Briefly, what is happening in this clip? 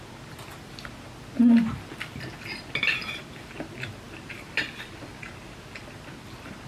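Metal cutlery clinking and scraping on ceramic dinner plates as two people eat, in scattered irregular clicks.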